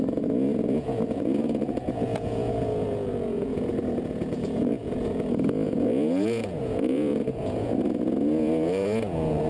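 Dirt bike engine under the rider, revving up and down on a rough bush track, with two sharp rises and falls in pitch about six and eight and a half seconds in, then steadying near the end.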